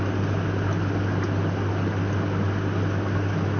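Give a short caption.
Steady low electrical hum under a constant watery hiss, the running of a pump or filter with water moving.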